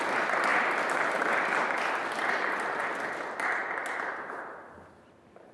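Audience applauding, the clapping fading away about four and a half seconds in.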